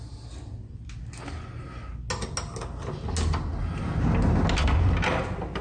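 Wooden apartment door being unlocked and opened: a series of sharp clicks and knocks from the latch and handle, with a low thump about four and a half seconds in.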